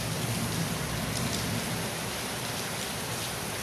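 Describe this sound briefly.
Steady hiss like falling rain, with a few faint ticks.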